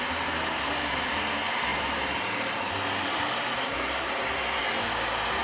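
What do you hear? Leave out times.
Kenwood electric hand mixer running steadily, its beaters creaming butter and sugar in a plastic bowl.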